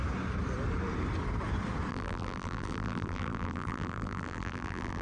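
Steady road traffic noise from cars driving round a roundabout.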